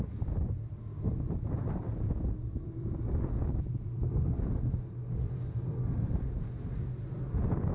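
Boat running at speed on open sea: wind buffeting the microphone over the steady drone of the outboard motor, with the hull slapping and spraying through the chop.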